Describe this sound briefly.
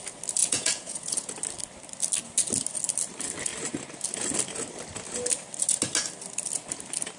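Irregular sharp clicks and light clinking as hands handle a fabric piece at a Jyoti sewing machine, setting it under the presser foot.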